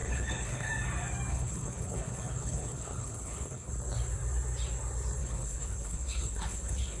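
A bird calls faintly in the background near the start, over a steady high-pitched whine and a low rumble. A few faint clicks follow later.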